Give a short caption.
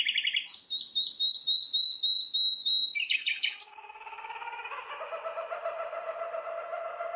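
A run of varied bird calls one after another: a few quick chirps, a held whistle, buzzy notes, small falling notes.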